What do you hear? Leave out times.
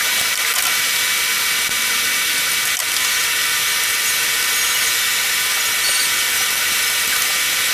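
Washing-machine wire harness being handled by hand while its electrical tape is stripped off: scattered small clicks and rustles.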